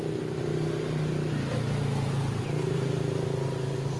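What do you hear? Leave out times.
Outdoor ambience dominated by a steady low engine-like drone.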